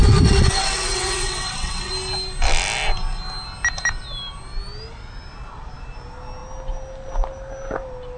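A 4S 64 mm electric ducted fan on a small RC jet in flight, heard as a thin high-pitched whine that wavers in pitch. About halfway through it glides upward, and a lower steady tone joins it. Two brief bumps on the microphone, one early and one about two and a half seconds in.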